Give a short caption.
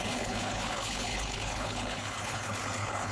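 Ride-on twin-drum roller running steadily as it drives over and compacts a loose stone driveway sub-base, with a strong low engine hum.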